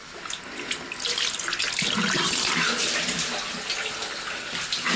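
Bathroom sink tap turned on and running into the basin, with irregular splashing as hands work in the water; loudest about two to three seconds in.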